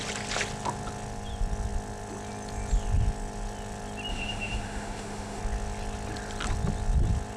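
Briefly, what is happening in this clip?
Steady electric hum from the boat's bow-mounted trolling motor, with irregular low thumps and knocks on the boat.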